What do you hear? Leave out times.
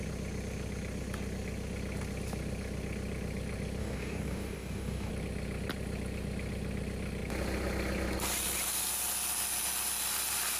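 A steady engine idle.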